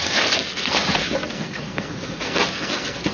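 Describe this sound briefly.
A foam roll mat being unrolled and rolled back the other way by hand on dry leaf litter so it lies flat.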